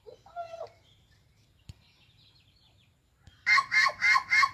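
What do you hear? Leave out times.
Hooded butcherbird (jagal Papua blorok) singing: whistled, sliding notes and a short call.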